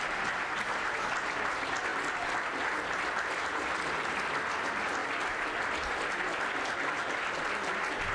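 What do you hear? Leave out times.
Crowd applauding: many people clapping steadily and continuously.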